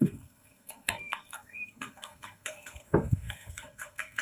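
Light irregular ticks and taps with two dull thumps, about a quarter second in and about three seconds in, from baby macaques scrambling about on a carpeted wooden platform. A couple of faint short squeaks come in the first two seconds.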